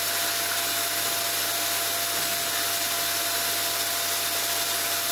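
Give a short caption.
Vacuum cleaner running steadily with a constant whine, and a few brief knocks now and then.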